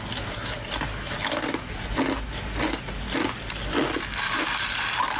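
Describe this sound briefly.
Ice cubes crunched and cracked between the teeth, a rapid string of sharp cracks, with a metal spoon clinking on the ice and bowl.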